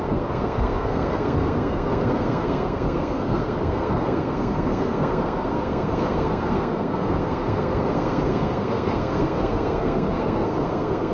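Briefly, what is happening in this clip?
New York City subway train running: a dense, steady rumble of wheels on rail.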